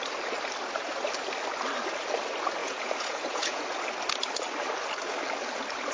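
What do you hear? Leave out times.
Shallow stream running over rocks: a steady rushing burble of water.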